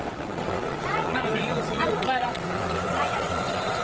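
People's voices calling out, unintelligible, over city street noise with a steady vehicle hum.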